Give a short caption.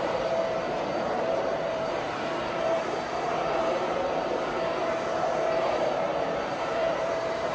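Cordless stick vacuum cleaner running steadily as it is pushed over a rug: a constant motor whine over a rush of air.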